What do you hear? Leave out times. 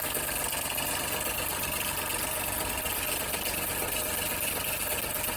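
TTB O2 toy steam engine running fast: a steady mechanical clatter with a constant hiss of steam.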